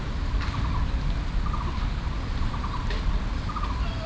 中壢藝術園區, Taoyuan City - in the Park
in the Park, Bird call, traffic sound